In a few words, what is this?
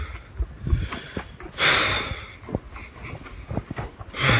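breathing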